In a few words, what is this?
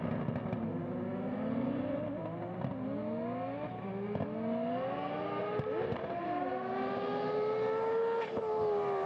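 car engine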